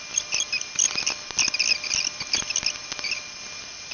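Quick, irregular small metallic clicks and taps as a small hand tool works the screws of a laptop's copper heatsink during reassembly. The clicks stop about three and a half seconds in.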